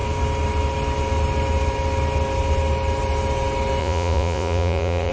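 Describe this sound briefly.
Steady hum of a temporary air compressor running, with air hissing through a shut 3/4-inch globe valve and a check valve on the dry sprinkler system's air line: both valves are leaking by and not sealing.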